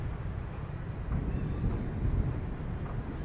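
Wind buffeting the microphone: a steady, choppy low rumble, with faint outdoor background noise behind it.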